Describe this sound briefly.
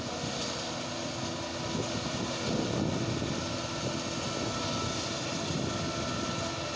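Claas Jaguar self-propelled forage harvester chopping maize, with the tractor and trailer running alongside: a steady engine drone with a constant hum.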